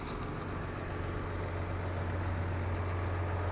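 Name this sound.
tractor engine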